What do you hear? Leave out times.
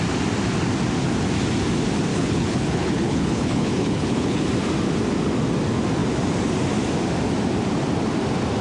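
Large ocean surf breaking on a sand beach: a loud, steady rush of waves, with a deep rumble of wind on the microphone.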